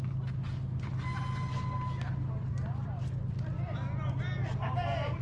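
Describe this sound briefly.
Scattered distant voices of softball players talking and calling across the field over a steady low hum.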